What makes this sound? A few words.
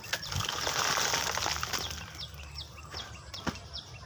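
rustling leaves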